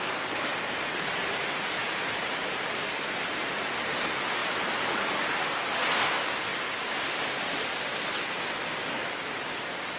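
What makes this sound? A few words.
ocean waves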